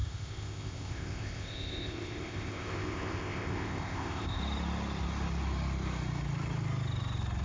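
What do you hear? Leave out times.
A motorcycle engine running.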